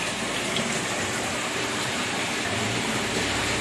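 Steady rush of running water churning the surface of a shallow goldfish holding tank.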